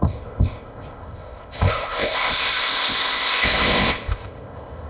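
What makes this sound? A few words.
cordless drill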